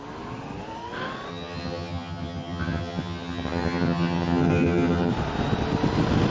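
Kawasaki Concours 14's inline-four engine with a Delkevic slip-on exhaust accelerating, its pitch climbing, dropping back about one and a half seconds in as it shifts up, then climbing again. Wind rush grows louder over the second half.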